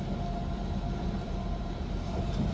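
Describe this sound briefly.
Steady low drone of a semi-truck's engine and tyres at highway speed, heard from inside the cab, with a faint steady whine running through it.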